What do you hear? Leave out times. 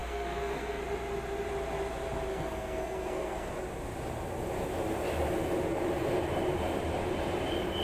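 Inside an Osaka Metro 23 series subway car under way: a steady rumble of wheels on the rails, with the traction motors whining and shifting in pitch.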